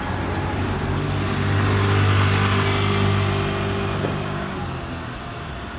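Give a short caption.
A car passing close by on the street.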